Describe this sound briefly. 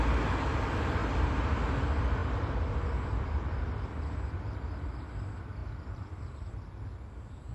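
A motor vehicle passing.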